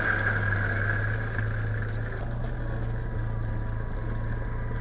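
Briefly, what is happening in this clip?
Benedini sound unit in a 1/6-scale King Tiger RC tank playing its simulated tank-engine sound through a loudspeaker: a steady, loud, low running note.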